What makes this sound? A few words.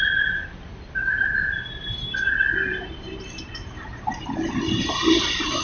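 beep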